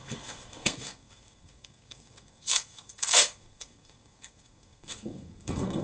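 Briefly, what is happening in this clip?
Adhesive tape being handled, pulled from the roll and torn.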